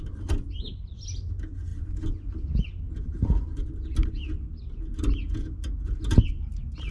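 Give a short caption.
Scattered clicks and light knocks from hands handling tractor wiring and a coiled copper oil-pressure gauge line.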